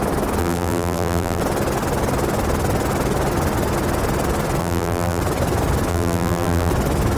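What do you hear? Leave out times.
Helicopter running steadily, heard from aboard.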